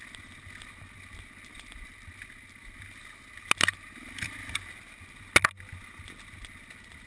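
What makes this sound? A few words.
motorcycle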